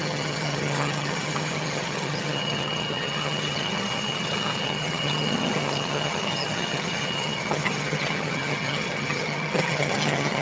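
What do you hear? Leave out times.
Outdoor show-ground background.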